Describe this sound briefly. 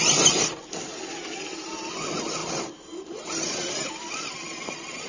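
Electric motor and gears of an RC rock crawler whirring, the pitch rising and falling with the throttle.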